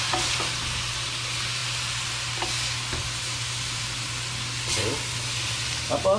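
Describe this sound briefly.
Yardlong beans and pork sizzling in a stainless steel wok as they are tossed with two wooden spatulas, with a few light taps of wood on the pan.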